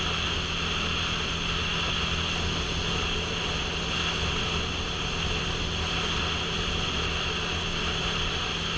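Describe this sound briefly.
Motorcycle cruising at steady highway speed: an even engine drone under a constant rush of wind over the helmet-mounted camera.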